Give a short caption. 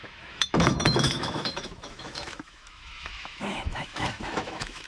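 Rubbish being rummaged through in a dumpster: a long run of clinks, knocks and rattles as glass and other hard containers are shifted and knock together, with a few louder clatters along the way.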